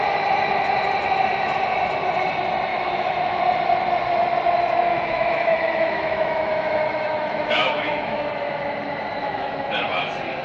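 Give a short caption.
Delhi Metro train running, heard from inside the coach: steady whine from the traction motors over the rumble of wheels on rail.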